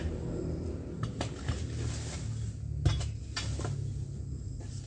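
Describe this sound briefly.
Weeds being cleared with a hoe and by hand: a series of short crackles, snaps and rustles of stems and leaves.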